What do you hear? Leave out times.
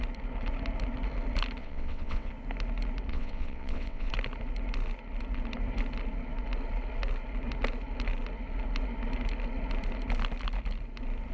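Steady wind rush and rumble on the microphone while riding a bicycle, with road noise and many scattered short clicks and rattles.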